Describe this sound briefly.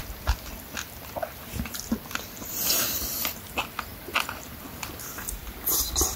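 A person biting and chewing a braised chicken drumstick, in short, irregular bursts.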